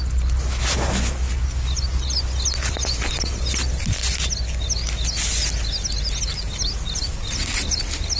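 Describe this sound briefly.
Outdoor field sound with birds chirping in quick repeated runs.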